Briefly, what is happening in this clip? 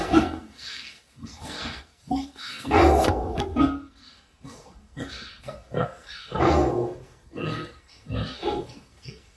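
A sow squealing while workers hold her down for artificial insemination.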